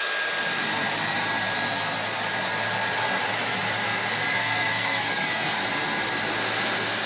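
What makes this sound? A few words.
vacuum cleaner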